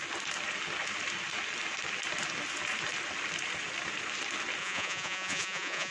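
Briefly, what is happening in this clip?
Vermicelli in jaggery syrup sizzling and bubbling in a frying pan over raised heat as the liquid cooks off: a steady hiss with small crackles and a few light clicks.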